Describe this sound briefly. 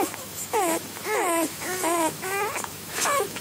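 Newborn Rhodesian ridgeback puppies squeaking and whimpering faintly while they nurse.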